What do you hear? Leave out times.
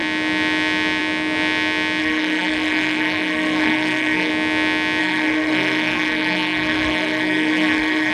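Parweld XTM211Di pulsed DC TIG arc on stainless plate, set to about 140 A peak, 70 A background and 80 Hz pulse: a steady, unchanging buzz with a strong low tone and a bright upper tone.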